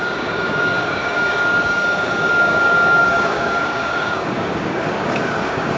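Alstom Citadis 302 tram passing close by at low speed, its running noise swelling as it goes past. A steady high-pitched whine fades out about two-thirds of the way through.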